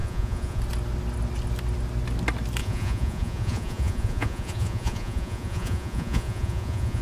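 Baby red-footed tortoise biting and tearing at lettuce leaves: faint, irregular crisp clicks and crunches, some seconds apart, over a steady low hum.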